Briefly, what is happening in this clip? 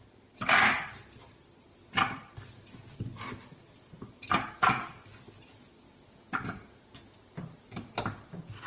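Scattered knife knocks on a cutting board as onions are cut, and onion pieces dropped into a plastic chopper bowl.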